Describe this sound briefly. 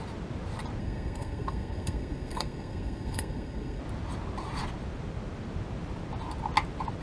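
Scattered light plastic clicks and rubbing from a DJI Mavic Air 2 drone's plastic body and camera gimbal being handled.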